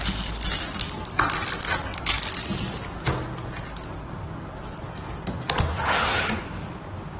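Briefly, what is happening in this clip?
Cardboard box and small plastic packaging bags rustling and crinkling in bursts as parts are unpacked.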